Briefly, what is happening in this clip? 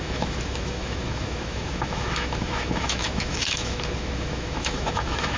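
A sheet of paper being folded and creased by hand: faint, intermittent rustles and crinkles as the paper is pressed and smoothed flat.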